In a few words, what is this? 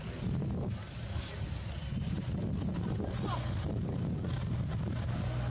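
jeep engine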